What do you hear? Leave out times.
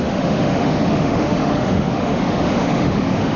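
Rough storm surf breaking and churning in a continuous wash, with wind buffeting the microphone.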